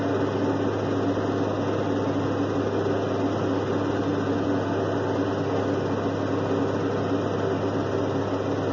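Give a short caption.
Farm tractor's engine running steadily under way, heard from inside the cab.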